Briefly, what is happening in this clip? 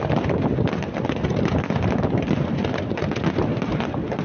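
A dense barrage of aerial firework shells bursting, with many overlapping bangs and crackles following one another rapidly and without a break.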